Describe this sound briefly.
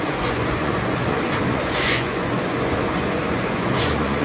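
Light clicks and clinks from a small hand tool working on a bicycle handlebar's brake and shifter fittings, several scattered short sounds over a steady low hum.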